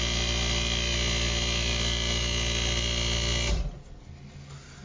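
Hermetic refrigeration compressor of a 1965 Fedders Weather Wheel air conditioner running with a steady electric hum after the thermostat kicked it on. It shuts off abruptly a little under four seconds in, leaving only a faint low sound.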